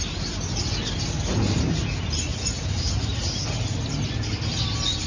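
A flock of caged small parrots, budgerigars and parakeets, chirping and chattering with many overlapping short calls, over a steady low rumble.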